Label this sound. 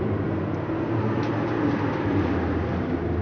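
motorcycle engine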